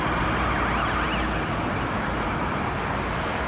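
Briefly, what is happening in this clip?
Road traffic noise.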